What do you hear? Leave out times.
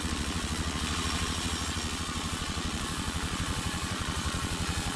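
Band sawmill running steadily, its drive motor pulsing evenly under a continuous high hiss as the blade rips albasia timber into rafter boards.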